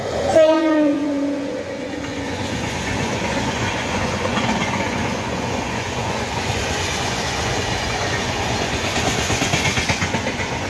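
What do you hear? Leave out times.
Indian Railways 22619 Bilaspur–Tirunelveli Express passing at speed.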